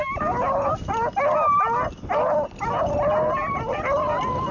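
A pack of beagles baying as they run a rabbit's scent trail, several voices overlapping in a near-continuous chorus with a few brief breaks. The baying is the hounds giving tongue on the scent, the sign that they are on the rabbit's track.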